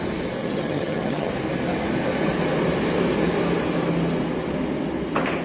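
Carom billiards shot: one sharp click near the end as the cue tip strikes the cue ball and the balls knock together. Underneath runs a steady rumbling background noise that swells in the middle and eases off.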